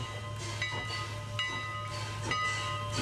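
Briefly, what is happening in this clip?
Strasburg Rail Road No. 89, a 1910 Canadian Locomotive Company 2-6-0 Mogul steam locomotive, sounding its steam whistle in several blasts.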